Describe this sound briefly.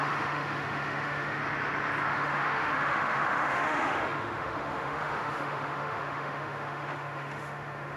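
Outdoor ambience that starts suddenly, with a loud rushing noise over a steady low engine hum.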